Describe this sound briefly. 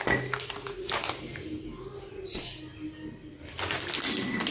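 Disposable plastic piping bag crinkling and rustling as it is handled and stuffed with cookie dough, in two long spells of crackling.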